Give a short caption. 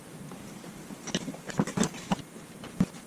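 Scattered light clicks and taps of metal hand tools and brake caliper parts being handled and set down on a workbench.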